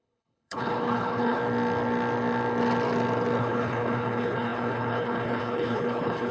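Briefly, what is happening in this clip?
Drill press running a twist bit into a steel part.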